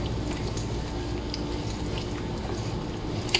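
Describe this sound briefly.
Hands rubbing and squeezing a whole raw chicken coated in flour on a plastic cutting board, scrubbing it clean: faint wet squishing and rubbing with scattered small clicks and taps.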